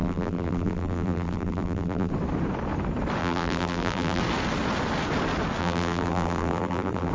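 Strong wind buffeting the microphone over a rough sea, a steady low rumble. About three seconds in, a louder rush of hissing wind and sea comes in and stays.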